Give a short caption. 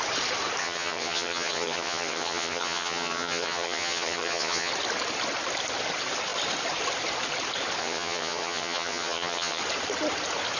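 River water running steadily.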